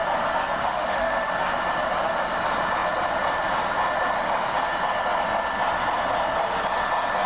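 A steady, loud hiss with a thin high whine held through it, unchanged throughout.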